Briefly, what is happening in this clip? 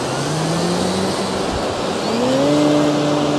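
Electric motor and propeller of an E-flite Cessna 150 RC model plane throttling up for takeoff: a whine that rises in pitch, holds steady.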